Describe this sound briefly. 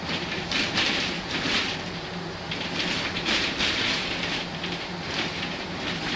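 Ikarus 280 articulated bus heard on board: its Rába D10 six-cylinder diesel engine running with a steady low drone, and frequent short rattles and knocks.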